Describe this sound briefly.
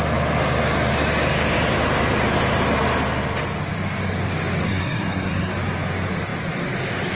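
Diesel engines of earthmoving machines working, an excavator and a LiuGong B160C crawler dozer.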